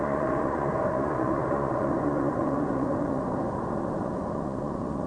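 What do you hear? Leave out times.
Sustained gong-like drone of the special-sound score: a dense, steady wash of many held low and middle tones.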